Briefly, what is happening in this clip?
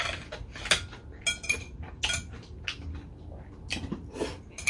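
Metal chopsticks clicking together and tapping ceramic bowls and plates: dozens of short, sharp clinks, many with a brief ring, mixed with chewing.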